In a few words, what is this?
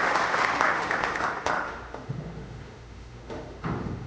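applause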